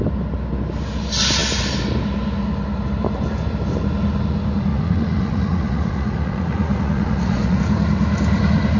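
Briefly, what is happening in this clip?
Norfolk Southern diesel locomotives approaching and passing close by, their engines running with a steady low drone that grows louder.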